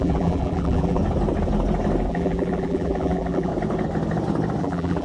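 A 2016 Wilson Watercar wooden runabout's engine running steadily as the boat cruises at low speed, with water washing along the hull.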